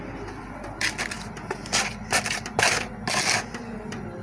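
A run of short scraping and rustling handling noises, starting about a second in and stopping before the end.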